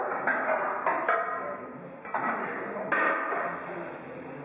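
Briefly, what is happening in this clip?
Gym weights clanking: repeated sharp metal clinks and knocks, about eight strikes at uneven intervals over a busy background.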